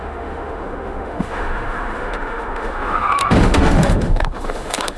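Car driving with steady road noise, then losing grip and skidding. About three and a half seconds in comes a loud crash of the collision, followed by several sharp knocks.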